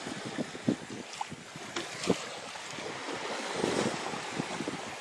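Shallow sea water washing and splashing at the shoreline, with wind buffeting the microphone; it swells a little midway through.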